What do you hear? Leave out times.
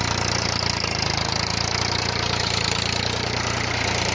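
Tractor diesel engine running steadily under load as it pulls a tine cultivator through the soil.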